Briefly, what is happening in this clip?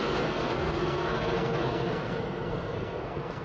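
Airbus A320-232's two IAE V2500 turbofan engines at takeoff thrust as the airliner climbs away.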